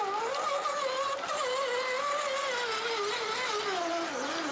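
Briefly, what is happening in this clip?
A mosquito whining close to the microphone, its pitch wavering up and down as it flies about.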